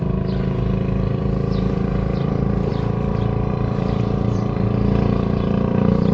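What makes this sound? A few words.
engine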